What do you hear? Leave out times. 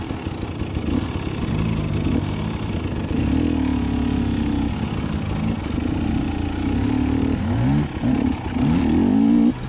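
2019 KTM 300 XC-W TPI's fuel-injected two-stroke single-cylinder engine being ridden on a dirt trail, its pitch rising and falling over and over as the throttle is worked, with several short drops where the throttle is closed.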